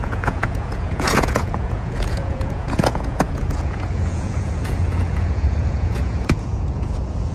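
Footsteps crunching on snow-covered river stones, a few scattered crunches and knocks over a steady low outdoor rumble. The loudest is a sharp click about six and a half seconds in.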